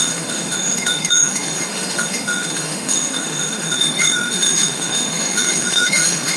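Hunting dog's bell jingling irregularly as an Irish setter moves through the undergrowth, a few clear ringing tones that come and go with short clinks.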